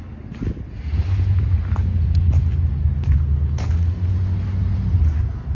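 Low, steady engine rumble of a large truck. It comes up about a second in and eases off near the end.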